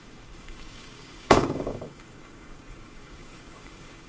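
A die is rolled onto a table: one sharp clack about one and a half seconds in, followed by a brief rattle as it settles. A steady low background ambience runs underneath.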